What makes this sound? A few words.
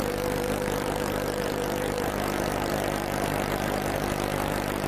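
boat engine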